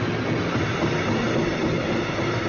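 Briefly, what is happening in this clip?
Container freight train's wagons rolling past close by.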